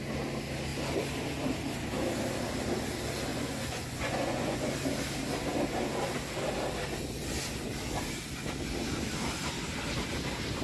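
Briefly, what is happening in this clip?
Pressure washer running: a steady motor hum under the constant hiss of the water spray.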